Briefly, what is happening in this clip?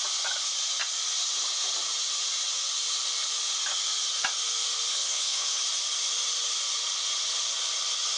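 Sawmill band saw running and cutting through a teak log: a loud, steady, high hiss.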